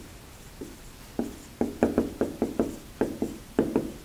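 Blue dry-erase marker writing on a whiteboard: a faint run of about a dozen short strokes and taps, starting about one and a half seconds in.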